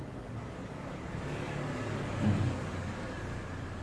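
A pause in a lecture: steady low hum and background noise of the room. A brief faint voice-like sound comes about two and a half seconds in.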